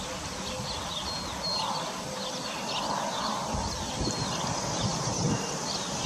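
Horses grazing in a pasture, with a few soft low thumps and crunches as they crop grass and shift their hooves. Small birds chirp throughout.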